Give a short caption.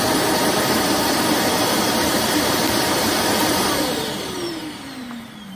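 Vacuum cleaner motor running steadily.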